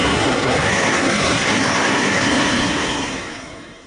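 A steady, quiet noisy background with a few faint lingering tones, the tail of the video's soundtrack, fading out over the last second or so.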